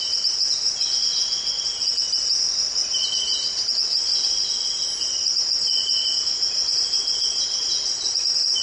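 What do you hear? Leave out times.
Insects trilling: one steady, high, unbroken trill.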